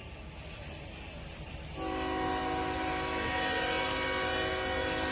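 Norfolk Southern freight train's locomotive air horn sounding one long steady chord of several notes, starting about one and a half seconds in over a low rumble.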